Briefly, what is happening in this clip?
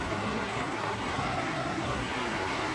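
Steady wash of lagoon waves and water around people standing in the shallows, with wind rumbling on the camcorder microphone.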